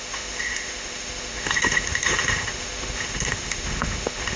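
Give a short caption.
Speargun fired underwater.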